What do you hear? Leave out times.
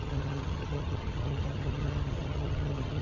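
Steady low hum with a faint even hiss: background room noise, with no distinct sound event.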